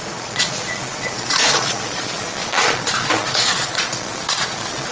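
Long grain rice poured from a bag into a large sizzling paella pan of seafood: a steady sizzle with several short bursts as the rice goes in.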